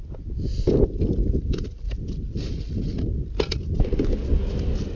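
Plastic storage box and bottle being handled: scattered short clicks and scrapes over a steady low rumble.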